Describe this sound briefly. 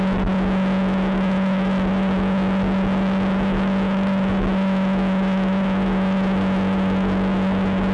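Motorcycle engine running at a steady cruising speed, heard from on board with wind and road noise. The pitch holds nearly level.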